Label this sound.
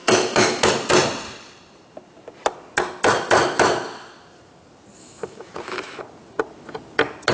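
hammer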